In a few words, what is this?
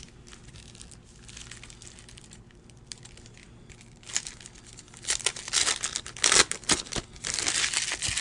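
pack wrapper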